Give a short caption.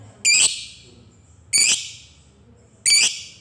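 A lovebird calling.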